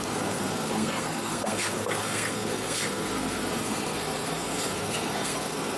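A few light clicks and soft rubbing as a hand handles the rusty hot plate's metal casing, over a steady low hiss and faint hum.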